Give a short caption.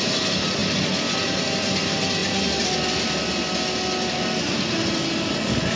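Steady, loud noise of jet aircraft on the ramp: an even engine roar with faint whining tones running through it.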